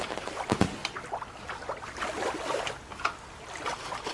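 Sand scraped and shuffled by a plastic toy lobster's claws, in irregular short scrapes, with a sharper knock just under a second in.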